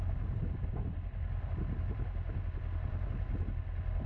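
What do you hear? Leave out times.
Honda CBR1000RR's inline-four engine idling at a standstill.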